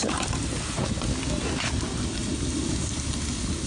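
Sliced onions sizzling in a frying pan over the wood fire of a brick rocket stove, with scattered short crackles and pops. A louder cluster of knocks or rustles comes right at the start.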